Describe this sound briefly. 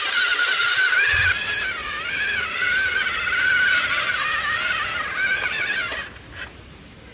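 Small electric motors of a radio-controlled construction model whining.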